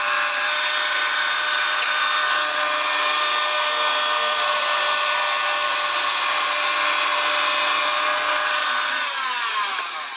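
Wood King FB 20 horizontal band sawmill running, its electric motor and band blade making a steady whine over the hiss of the blade sawing through a log. Near the end the whine drops in pitch and fades.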